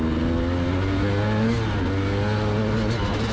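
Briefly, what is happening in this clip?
Dirt bike engine running under way.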